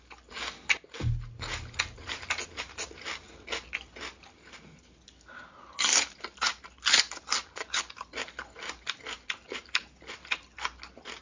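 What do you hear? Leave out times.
Close-up crunching and chewing of raw celery stalks.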